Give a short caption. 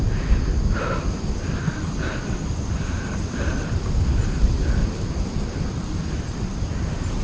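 Wind rumbling on the microphone over a steady, high-pitched insect drone.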